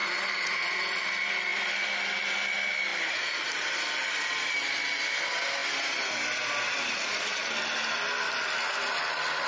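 Robbe San Diego RC model yacht's electric motor whining steadily under way, with small shifts in pitch as the throttle changes.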